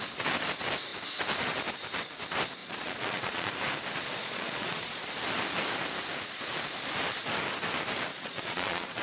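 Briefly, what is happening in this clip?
Welding torch hissing steadily with irregular crackling as steel filler rod is melted onto a small steel part.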